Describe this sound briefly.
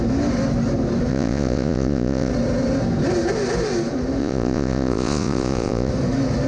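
A late model stock car's V8 engine heard from inside the cockpit at racing speed.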